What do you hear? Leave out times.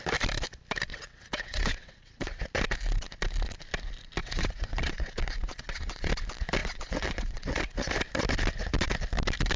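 A dog chewing and mouthing a video camera right against its microphone: loud, dense clicking and rattling of teeth on the camera body.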